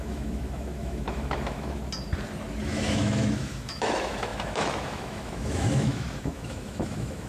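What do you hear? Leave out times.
Distant fireworks going off.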